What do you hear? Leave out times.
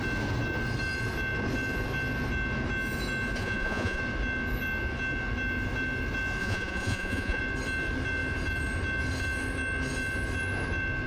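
Union Pacific double-stack intermodal freight train rolling steadily through a grade crossing, its wheels rumbling over the rails with scattered clanks and clickety-clack. The crossing bells ring without pause over it.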